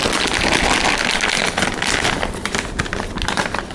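Clear plastic piping bag crinkling and crackling in the hands as royal icing is spooned into it, densest in the first couple of seconds, then sparser.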